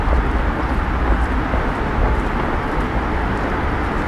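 Steady city street ambience: a low, even rumble of distant traffic.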